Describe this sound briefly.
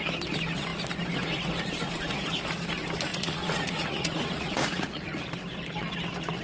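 A flock of month-old quail chicks chirping and peeping continuously.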